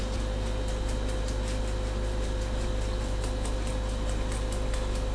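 A fine-mesh sieve being shaken and tapped to dust flour over meat skewers, giving a quick, even run of faint light ticks over a steady low hum.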